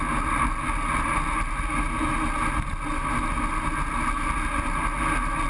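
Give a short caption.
Steady rush of wind noise on a GoPro camera during a fast road-bike descent, with tyre and road noise beneath, unchanging throughout.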